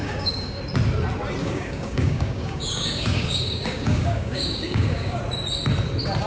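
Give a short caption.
A basketball game in a gym: the ball bouncing on the hardwood court while players and spectators call out, the sounds echoing in the large hall.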